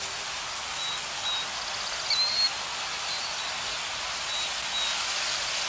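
Steady outdoor ambience hiss with a few faint, high bird chirps scattered through it, fading out at the end.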